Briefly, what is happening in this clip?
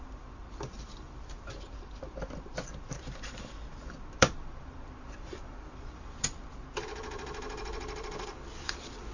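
Clicks, knocks and rustles of hands working a ribbon interface cable, a Disk II drive and a 5.25-inch floppy disk on the bench.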